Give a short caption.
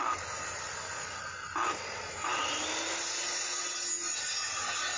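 Corded circular saw cutting plywood: a few light knocks.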